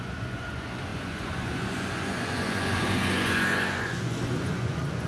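Street traffic as a Siemens Combino tram slowly approaches along the track, with a low hum under a steady noise. A passing vehicle swells to its loudest a little after the middle and then fades.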